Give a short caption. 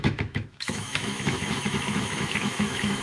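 Handheld stick blender mixing coloured cold-process soap batter in a plastic cup. First comes a quick run of sharp clicks.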